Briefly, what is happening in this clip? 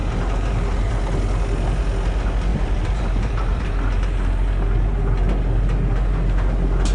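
Diesel engine of a tracked excavator running steadily: a continuous low drone with a few light clanks over it.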